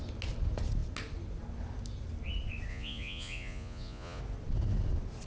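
Tarot cards being handled: a card drawn off the deck and laid down on a cloth, making several sharp clicks and taps. A bird chirps briefly about two and a half seconds in.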